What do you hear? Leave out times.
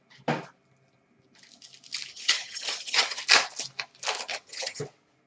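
Hockey card packs being opened by hand: cardboard and pack wrappers tearing and crinkling, and cards being handled and shuffled. The rips and rustles come in irregular clusters.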